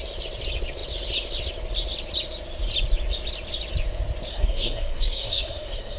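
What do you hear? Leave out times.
Many small birds chirping and twittering in a dense, continuous chorus, with a faint steady hum and a low rumble underneath.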